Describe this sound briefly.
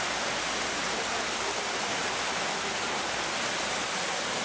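Floodwater rushing along a street and around a stranded car: a loud, steady rushing noise.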